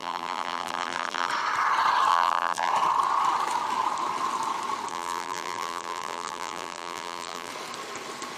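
OO-gauge model train running noise picked up by a small camera riding on the train: a steady rushing rumble of metal wheels on rail, swelling about one to three seconds in, with faint ticking above it.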